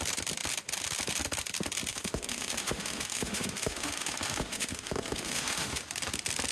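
Many fireworks going off close by: a dense, continuous crackling with frequent sharp pops and bangs throughout.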